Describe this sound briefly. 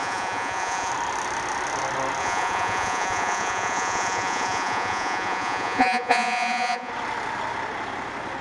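Semi-truck prime mover running as it drives slowly past.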